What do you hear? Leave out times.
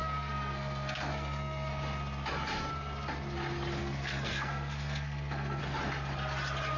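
Skid steer's diesel engine running steadily.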